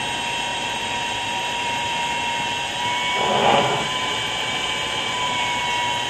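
Infrared BGA rework station running during a chip reflow, a steady hiss with a faint high whine. About three and a half seconds in, a brief rustle as the heat lamp and its glass shield are moved.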